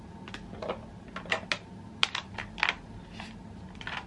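Pink plastic lunchbox being opened and handled: a string of about ten irregular sharp plastic clicks and taps as the lid is worked free of the divided base.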